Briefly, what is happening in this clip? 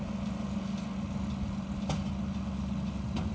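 John Deere 6330 tractor's six-cylinder diesel running steadily under load, powering a Welger RP 245 round baler baling haylage.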